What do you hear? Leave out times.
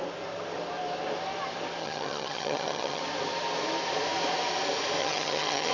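Zip line trolleys running down two taut cables, a steady whirring hiss that grows louder as the riders come closer.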